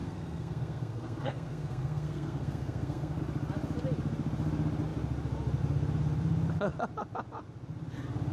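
A motor vehicle engine running steadily with a low, evenly pulsing rumble, broken by a few sharp knocks about six and a half seconds in.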